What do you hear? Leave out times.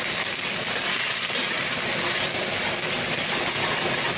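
Onions and tomato paste sizzling steadily in hot oil in a pan as they are stirred, with a few faint clicks of the utensil.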